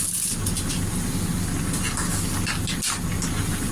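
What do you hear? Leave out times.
Pot of green mussels and tilapia cooking.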